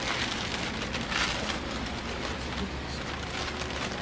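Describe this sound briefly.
Steady crackling and rustling of things being handled and rummaged through, a dense run of small crackles without a voice.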